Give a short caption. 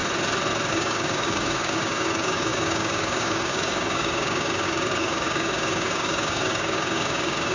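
Film projector running: a steady mechanical whir with hiss and faint rapid clatter, unchanging throughout.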